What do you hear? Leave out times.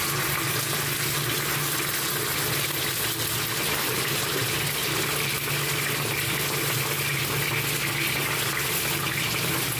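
Boneless milkfish (bangus) frying in a pan of hot oil: a loud, steady sizzle with a low hum underneath.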